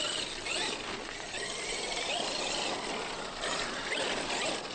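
Traxxas X-Maxx RC monster truck's brushless electric motor and drivetrain running as it drives across grass, a whine that rises and falls with the throttle over gear and tyre noise.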